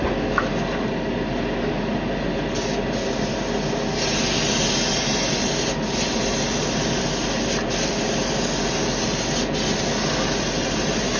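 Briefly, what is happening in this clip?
Airbrush spraying automotive 2K clear coat in long hissing passes, the final wet coat.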